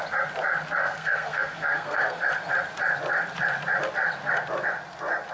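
Sound decoder of an O scale Southern Pacific 4-8-0 Mastodon steam locomotive model playing steady exhaust chuffs through its speaker, about three a second, at a slow running speed.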